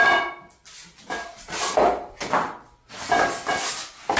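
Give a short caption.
Irregular knocking and clattering as the rack's powder-coated steel tubes and its cardboard packaging are handled. There are a dozen or so separate knocks, some with a brief metallic ring.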